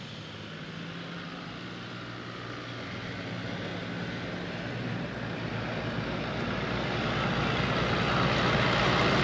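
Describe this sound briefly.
Pro Stock pulling tractor's diesel engine, in a Case IH 7110 body, held at full throttle pulling the sled: a loud, steady drone.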